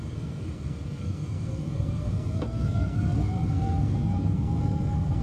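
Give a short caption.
Boeing 777-200's turbofan engines heard from inside the cabin beside the wing: a steady hum at low power.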